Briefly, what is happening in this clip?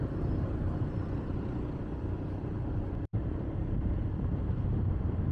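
Steady road traffic and vehicle running noise heard while driving.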